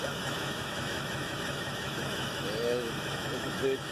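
A vehicle engine idling steadily, with brief distant voices near the end.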